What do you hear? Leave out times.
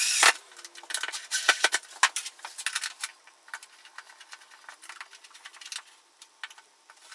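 Clicks, taps and scraping of a plastic light switch and its cover plate being handled and fitted into a 3D-printed wall frame.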